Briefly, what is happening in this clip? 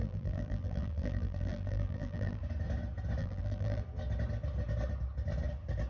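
A 1988 Chevrolet Monte Carlo SS's V8 running at low speed with a deep, steady exhaust rumble as the car creeps forward.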